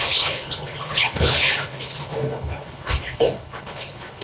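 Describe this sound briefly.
Pot of borscht boiling on a gas stove: soft, irregular bubbling and popping of the soup surface, over a faint steady low hum.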